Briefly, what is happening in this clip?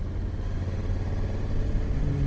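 Motorcycle engine running under way, with a steady rush of wind noise.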